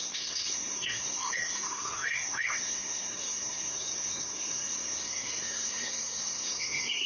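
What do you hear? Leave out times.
White-rumped shama (Murai Batu Medan) singing.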